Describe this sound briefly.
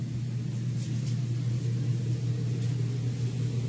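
A steady low machine drone, with a few faint knocks from the plastic portable washing machine being lifted and handled.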